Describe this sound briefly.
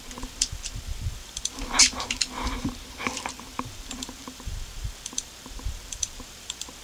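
Computer mouse clicks and a few keyboard key presses, scattered and irregular.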